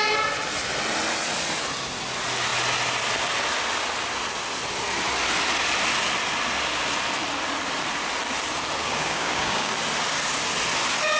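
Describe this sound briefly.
German two-tone Martinshorn sirens of fire engines on an emergency run, alternating high and low notes.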